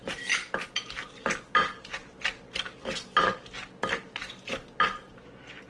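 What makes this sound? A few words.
mortar and pestle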